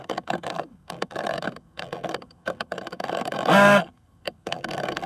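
Racerstar 2514 brushless motor on a Holybro BLHeli_32 65A ESC stuttering and crackling in irregular bursts as the throttle is raised, never spinning up, with a brief wavering tone about three and a half seconds in: the sound of a failed ESC.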